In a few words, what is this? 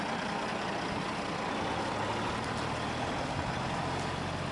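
diesel truck engine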